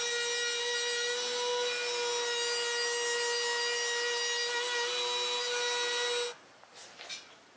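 A Bosch Colt palm router runs at a steady high whine, cutting the inside thread of a wooden nut. It shuts off suddenly about six and a half seconds in, and a few light clicks follow.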